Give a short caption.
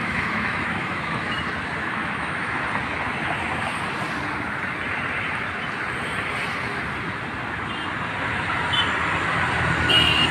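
Steady outdoor background noise, a continuous hiss with a low rumble beneath.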